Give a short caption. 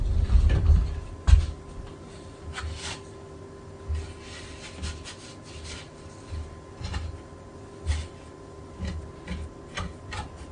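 Knocks, clicks and low thumps of tools and materials being handled.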